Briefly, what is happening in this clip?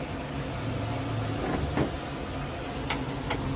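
Steady low mechanical hum.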